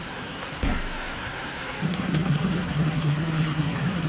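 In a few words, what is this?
knock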